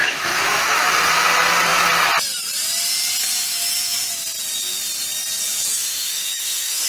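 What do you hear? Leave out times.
Angle grinder with a worn-out flap disc spinning up and grinding metal, its whine wavering and dipping under load.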